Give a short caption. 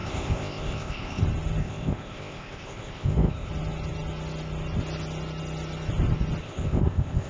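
Electric sheep-shearing handpieces running, a steady mechanical hum and buzz.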